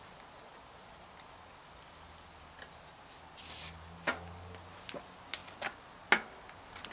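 Scattered, irregular sharp clicks and knocks of a mountain bike's SRAM NX Eagle 12-speed rear drivetrain and crank being handled, the loudest click about six seconds in. A faint low hum comes and goes in the middle.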